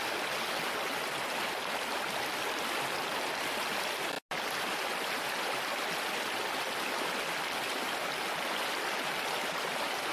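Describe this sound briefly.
Shallow rocky stream rushing over stones: a steady, even rush of water.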